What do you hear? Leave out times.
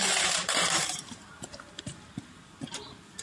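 Light clicks and knocks of a small plastic remote-control stunt car being handled and set down on the ground.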